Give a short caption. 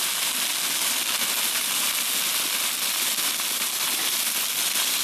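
Blackened salmon fillets sizzling loudly in a cast iron skillet heated to about 500 degrees.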